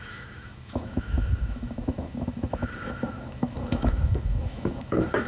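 Hand-handling noise from a stack of battery cells and their plastic terminal block: scattered light clicks and rubbing, with a few sharper clicks about five seconds in.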